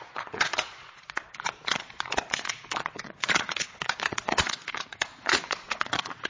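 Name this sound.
plastic bottle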